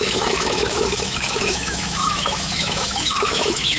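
Water trickling and splashing faintly as karimeen (pearl spot fish) are washed during cleaning.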